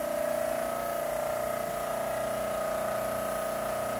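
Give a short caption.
Electrostatic spray-painting rig running while the gun sprays paint onto metal lockers: a steady, unchanging whine with a hiss over it.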